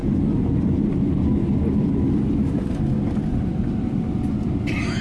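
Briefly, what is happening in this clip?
Jet airliner cabin noise while rolling on the ground just after landing: a steady, loud low rumble from the engines and airframe that slowly eases off as the aircraft slows.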